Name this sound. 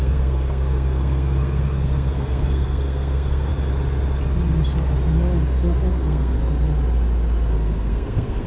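car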